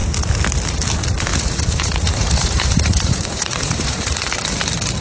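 Brush pile of dry branches burning hard, crackling with many sharp, irregular snaps and pops over a steady low rumble.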